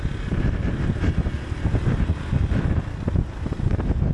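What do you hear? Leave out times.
Motorcycle riding at low road speed, its engine running under heavy wind buffeting on the microphone.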